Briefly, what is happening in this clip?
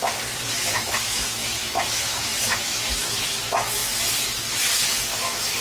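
Chopped vegetables sizzling in oil in a hot steel wok while a wooden spatula stirs and tosses them, the hiss swelling with each stroke. A few short knocks of the spatula against the wok come through.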